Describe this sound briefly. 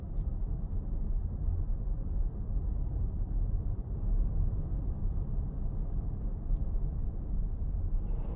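Steady low rumble of a car in motion on a city street.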